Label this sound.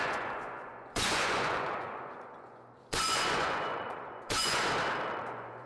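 rifle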